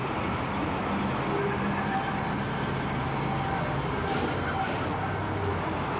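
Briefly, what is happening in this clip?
Steady road traffic noise: a dense, unbroken rumble of vehicles.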